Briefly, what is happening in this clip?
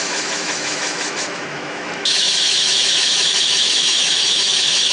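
Metal lathe turning a PTFE (Teflon) cylinder, running with a steady machine hum.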